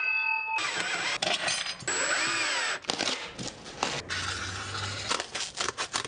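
A quick string of workshop sounds: a power tool runs briefly with a rising-and-falling whine, then come many short knocks, rustles and cutting noises.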